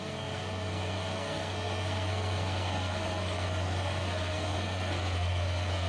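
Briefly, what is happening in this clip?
Diesel engine of a Hino 500 box truck climbing slowly uphill, a steady low drone that grows gradually louder as the truck approaches.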